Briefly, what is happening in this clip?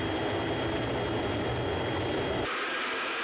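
Steady engine and tyre rumble of a car driving through a road tunnel, with a faint steady high whine.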